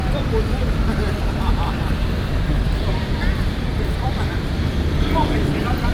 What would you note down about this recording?
in the Park, The elderly and children, Traffic Sound, Bird calls